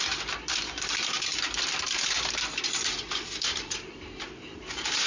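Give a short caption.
Aluminum foil crinkling and crackling as it is peeled back off a baking pan.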